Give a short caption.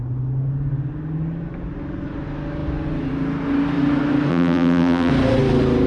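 Dodge Challenger R/T's Hemi V8 running as the car drives up and past.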